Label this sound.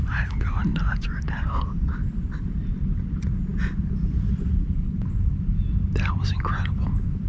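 whispering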